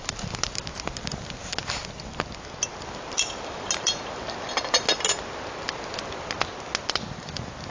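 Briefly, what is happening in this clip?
Small wood fire crackling in an iron fire bowl.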